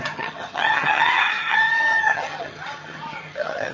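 A rooster crows once, a single long call lasting about a second and a half that begins about a second in.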